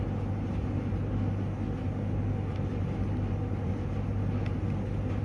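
Steady low background hum and rumble, with no distinct clicks or beeps.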